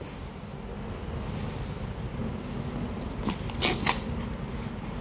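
Product packaging being handled during an unboxing: light rubbing, with a few soft clicks about two-thirds of the way through.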